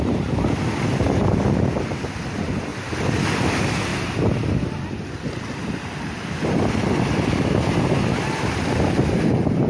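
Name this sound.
ocean waves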